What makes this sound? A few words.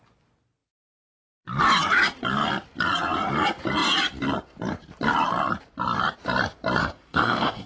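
pig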